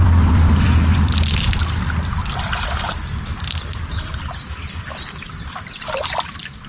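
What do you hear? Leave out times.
Water splashing and trickling as people wash by hand in a shallow stream, scooping it up and pouring it back over their skin.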